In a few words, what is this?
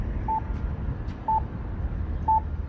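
crosswalk signal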